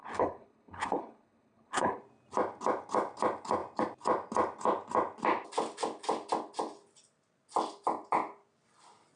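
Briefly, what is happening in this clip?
Kitchen knife work on a cutting board.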